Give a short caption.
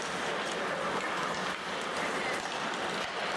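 Ice hockey in play: skates scraping the ice and a few sharp clacks of sticks and puck, over a steady murmur of the arena.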